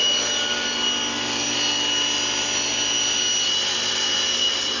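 Table saw running steadily with a constant high whine, its blade ripping a glued-up cherry and maple chopstick blank fed on a sled.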